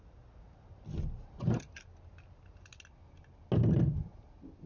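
Knocks and clunks of a driveshaft's carrier bearing bracket being worked off the shaft and handled on a plastic folding table, with a few light clicks. A heavier thud comes about four seconds in as the bracket is set down on the table.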